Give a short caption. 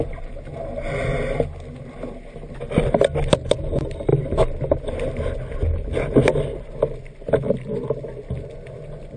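Underwater noise picked up by a camera in its housing as the diver is moved through kelp: water rushing and buffeting, with many clicks and knocks and a low drone that comes and goes.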